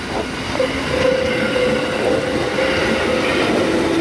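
A JR 211 series electric multiple unit local train running past close by, its wheels and running gear rumbling on the rails. A steady whine comes in about a second in and gets louder, and a second, lower whine joins about two seconds in.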